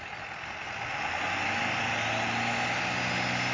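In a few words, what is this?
pickup truck engine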